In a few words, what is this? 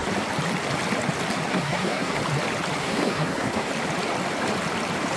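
stream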